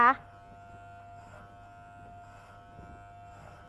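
Electric hair clippers buzzing steadily and faintly as they are run over a comb, cutting away the hair that sticks up through its teeth; the buzz stops near the end.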